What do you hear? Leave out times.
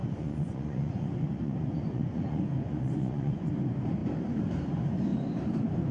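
MBTA Red Line subway train running along the track, a steady loud rumble heard from inside the car.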